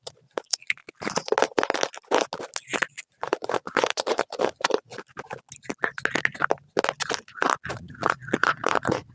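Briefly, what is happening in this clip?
Close-miked crunching and chewing of brittle baked clay: slate pencils and shale bars bitten and ground between the teeth. The sound comes as clusters of sharp crackles and scrapes with short pauses between bites.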